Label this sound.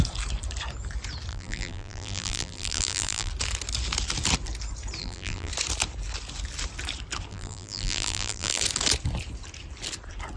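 dog chewing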